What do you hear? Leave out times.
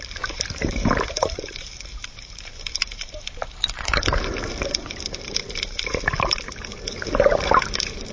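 Water sloshing and gurgling around a camera at and just below the sea surface.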